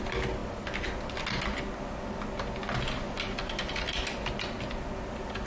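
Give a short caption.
Typing on a computer keyboard: irregular runs of key clicks.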